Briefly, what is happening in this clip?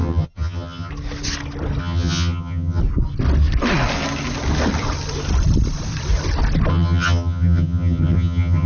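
Water sloshing and gurgling against a small boat's hull, over a steady low rumble and faint hum.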